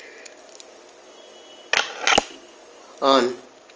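Two sharp clicks about two seconds in, less than half a second apart, against quiet room tone.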